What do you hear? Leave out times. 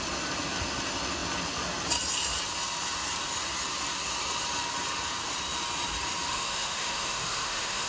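Sawmill saw running steadily.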